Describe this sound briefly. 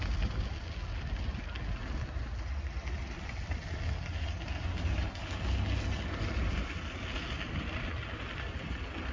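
Wind buffeting the microphone in a low, uneven rumble, over a steady hum of distant city traffic.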